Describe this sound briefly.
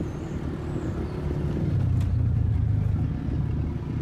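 Lifted Jeep Cherokee XJ's engine running and revving across several shots.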